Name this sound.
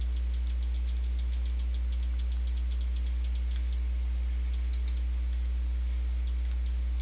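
computer keyboard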